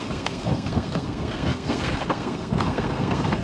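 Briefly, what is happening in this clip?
Wind buffeting the camera microphone over the rush of mountain bike tyres on a dirt trail at speed, with scattered clicks and knocks from the Scor 4060 ST bike over the bumps.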